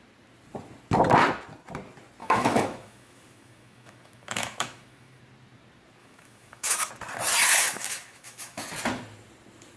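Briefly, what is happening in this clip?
Clear plastic packaging crinkling and rustling as a model locomotive is worked out of its plastic tray and foam cradle.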